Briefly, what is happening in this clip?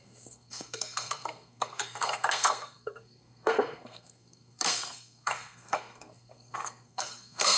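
A screwdriver and small metal parts clinking, tapping and scraping against a Corvair flat-six's cast-iron exhaust manifold and its nuts and lock tabs. These are irregular metal clicks with a few short scraping clusters.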